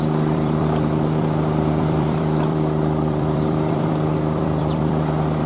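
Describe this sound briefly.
Boat engine idling with a steady, even hum, with faint high chirps now and then.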